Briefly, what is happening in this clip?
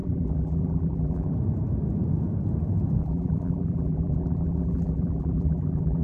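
Airbus A350-900 cabin noise in flight: a loud, steady rush of airflow and engine noise, strongest in the low range.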